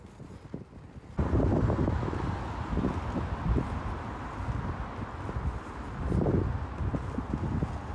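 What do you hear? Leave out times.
Wind buffeting a phone microphone over the rolling noise of skateboard wheels on pavement.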